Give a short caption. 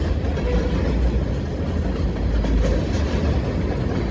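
Freight cars of a Norfolk Southern mixed manifest train rolling past at steady speed: tank cars, covered hoppers and boxcars. A steady low rumble with the wheels clicking over the rail joints.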